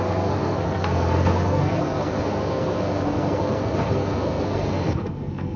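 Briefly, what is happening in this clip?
Diesel engines of a JCB 3DX backhoe loader and a tractor running steadily, with a strong low hum while the backhoe loads soil into the tractor's trolley.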